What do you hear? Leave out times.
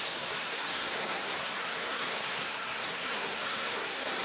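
Steady rain falling, a dense even hiss with many fine ticks of individual drops.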